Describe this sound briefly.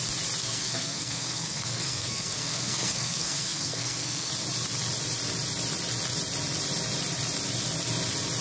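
Onions, garlic and shredded cabbage frying in hot oil in a frying pan.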